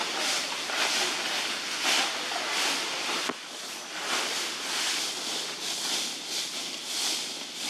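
Forest insects buzzing as a high hiss that swells and fades about one and a half times a second. A single sharp click comes about three seconds in.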